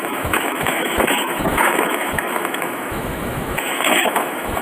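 A few short, sharp clicks and taps over faint steady hiss, the loudest a little over a second in.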